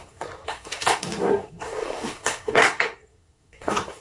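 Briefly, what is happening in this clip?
Plastic packaging being handled and unwrapped.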